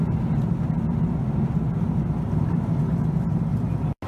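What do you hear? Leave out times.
Steady in-flight cabin noise of a Boeing 777-200ER airliner: a low, even drone of engines and airflow.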